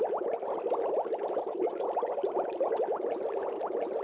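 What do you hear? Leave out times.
Steady aquarium bubbling: a dense, unbroken stream of small bubbles and gurgling water.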